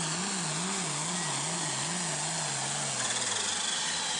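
Turbocharged Farmall tractor's diesel engine running under full load as it pulls a weight-transfer sled. Its pitch wavers up and down about two to three times a second, then drops a little past three seconds in as the tractor slows at the end of the pull.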